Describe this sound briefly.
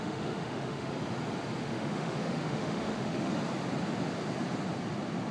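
Heavy storm surf from a typhoon passing offshore breaking along the shore: a steady, unbroken roar of waves.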